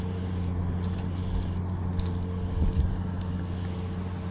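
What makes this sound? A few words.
tractor engine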